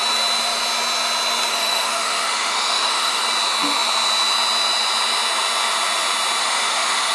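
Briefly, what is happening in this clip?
Heat gun switching on a moment in and running steadily, its fan blowing hot air onto a dented aluminum panel to warm the metal during a dent pull.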